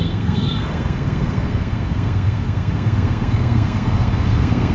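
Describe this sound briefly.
Road traffic.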